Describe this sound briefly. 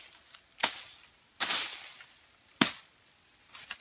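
A blade chopping through small saplings and undergrowth.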